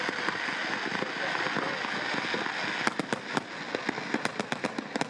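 Fireworks going off: a dense steady hiss and crackle of spark fountains, then from about three seconds in a quick run of sharp bangs, several a second.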